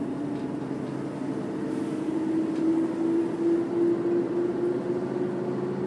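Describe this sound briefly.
Mercedes-Benz O405 city bus with its OM447H six-cylinder diesel and ZF 4HP500 automatic under way, a drivetrain whine rising steadily in pitch as it gathers speed.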